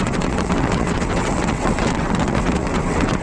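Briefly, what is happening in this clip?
Steady rush of wind buffeting the microphone over the low rumble of a moving vehicle, without let-up.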